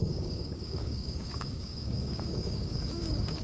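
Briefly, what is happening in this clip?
Low, steady rumbling ambience with a thin, steady high-pitched whine over it and a few faint clicks.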